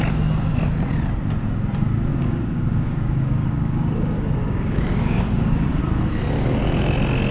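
Busy city-centre street ambience: a steady low rumble of distant traffic under the general noise of a crowd of shoppers walking past.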